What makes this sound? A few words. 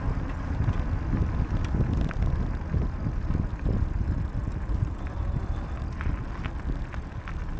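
bicycle ride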